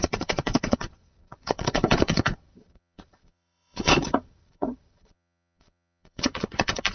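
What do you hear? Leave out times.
A deck of tarot cards being shuffled by hand, in several separate runs of quick clicking and rustling card edges.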